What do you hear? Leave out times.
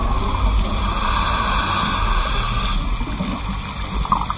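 Scuba diver's regulator breathing underwater.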